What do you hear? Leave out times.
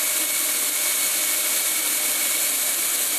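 Scattered plastic clicks and knocks as the Dyson DC11 canister vacuum is put together and handled.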